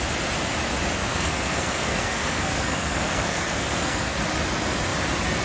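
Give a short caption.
Steady, loud rush of whitewater: the lower falls of Reed Creek, a mountain stream, cascading over boulders.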